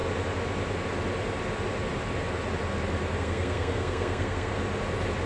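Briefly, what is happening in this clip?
Ship's engine machinery running steadily: a low drone with a faint steady whine above it.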